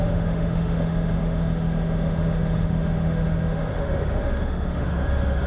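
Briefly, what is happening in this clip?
Rans S-6S Coyote light aircraft's engine and propeller running while taxiing, heard from inside the cockpit.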